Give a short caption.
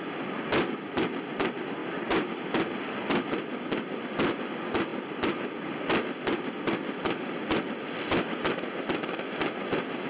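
Fireworks display.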